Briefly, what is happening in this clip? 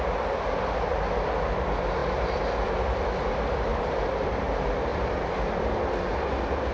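Football stadium crowd making a steady, even roar.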